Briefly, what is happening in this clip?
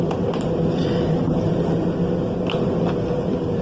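Thick hot-process soap batter being plopped by hand into a loaf mold for a plop swirl: a few faint soft clicks and squishes over a steady low hum.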